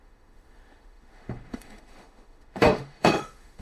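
New steel bush hog blades clanking twice, about half a second apart, with a brief metallic ring after each knock; a few lighter clicks come first.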